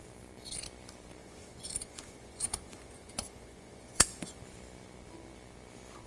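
Metal scissors clicking and clinking as they are handled, a few scattered sharp clicks with the loudest about halfway, amid brief rustles of jute carpet padding being folded back.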